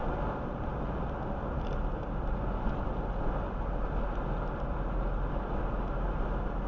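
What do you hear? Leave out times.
Steady road and tyre noise from inside a car cruising at about 35 mph.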